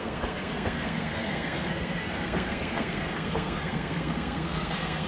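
EP2K electric locomotive running past at close range: a steady rumble of its running gear and motors, with a few sharp clicks as the wheels cross the track.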